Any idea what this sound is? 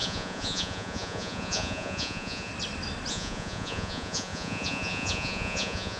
Soundscapes > Urban
Ambient sounds from my flat in West Africa. You can hear birds chirping in the trees and traffic police directing traffic. This was recorded during the afternoon rush hour where people tend to drive a little aggressively.